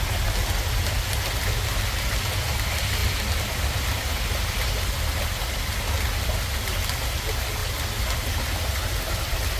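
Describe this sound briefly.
Light rain falling steadily, an even hiss, over a continuous low rumble.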